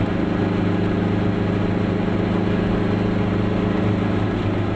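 Glas Goggomobil's air-cooled two-stroke twin engine running at a steady speed on the move, heard inside the small car's cabin, with road noise underneath.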